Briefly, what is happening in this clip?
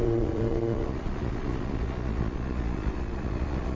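Kawasaki Z900's inline-four engine heard from the rider's seat, pulling up through the gears.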